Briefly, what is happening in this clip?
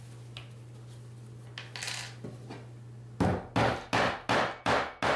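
Hammer blows.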